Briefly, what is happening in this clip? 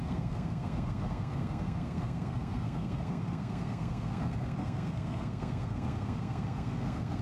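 Power-plant steam blowing: high-velocity steam venting through silencers, a loud, steady, deep rush. Steam blowing is the pre-commissioning stage that purges debris from new boiler steam piping before the turbine is run.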